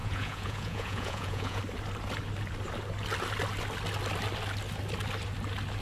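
Water splashing and sloshing as a large carp is lifted out of a floating net cradle by a wading angler, with the heaviest splashing about three seconds in as the fish comes clear of the water. A steady low hum runs underneath.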